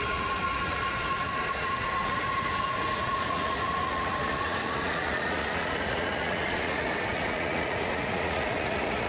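Washington Metro subway train pulling out of an underground station. A steady high electric whine starts rising in pitch about halfway through as the train gains speed, over the rumble of its wheels on the rails.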